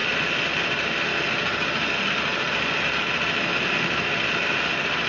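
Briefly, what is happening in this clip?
Metal lathe running, a WNMG carbide insert taking a turning cut on a steel shaft.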